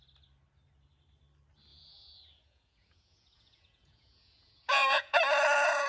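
Rooster crowing once, loud, about four and a half seconds in: a short opening note, a brief break, then a long held call that carries on past the end.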